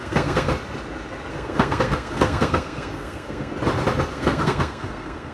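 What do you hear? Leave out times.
Metra bilevel commuter train passing close by at speed.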